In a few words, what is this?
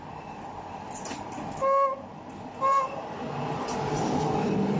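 electric locomotive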